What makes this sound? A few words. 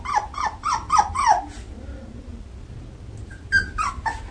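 puppy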